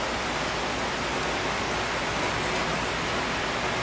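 Steady hiss of background noise, even and unchanging, with no other sound standing out.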